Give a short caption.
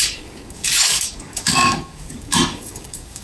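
Soft rustling and crackling in several short bursts as a fortune cookie is opened by hand.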